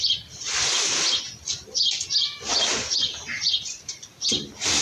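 Small birds chirping in quick, repeated high notes, with three louder noisy swishes about two seconds apart.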